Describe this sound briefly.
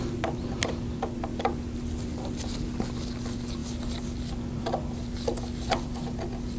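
Sporadic light clicks and taps of a screwdriver and gloved hands working at the motor end of a Graco E-10 proportioner.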